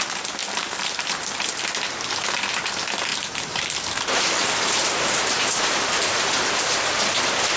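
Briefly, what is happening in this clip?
Downpour of rain: a dense, steady hiss full of the fine ticks of single drops striking, its character shifting a few times.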